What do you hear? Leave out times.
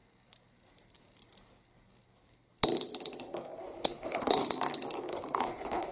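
Glass marbles in a wooden Cuboro marble run. A few separate clicks sound while the pieces are set in place.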